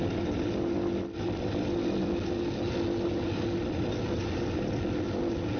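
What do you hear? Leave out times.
Bench grinder motor running at a steady speed with a constant hum, its spinning wheel working small steel scooter parts (a threaded rod and nuts) held against it.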